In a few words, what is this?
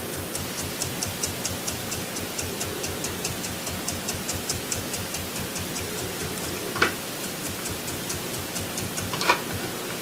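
stippling brush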